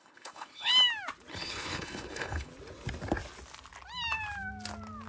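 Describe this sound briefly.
Two newborn kittens mewing in a cardboard box.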